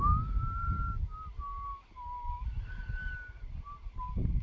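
A person whistling a slow tune: a string of clear notes, the first sliding up and held, then shorter falling notes and another long high one, over a low rumble.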